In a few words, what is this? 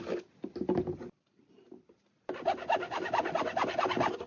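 hand saw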